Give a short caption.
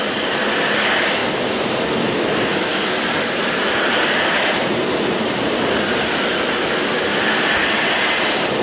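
Mitsubishi Jet Towel hand dryer: after a few light clicks.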